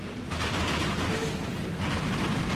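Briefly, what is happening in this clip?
Freight train of covered hopper cars rolling past close by.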